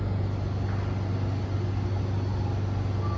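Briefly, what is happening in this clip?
Steady low hum of machine-shop ambience.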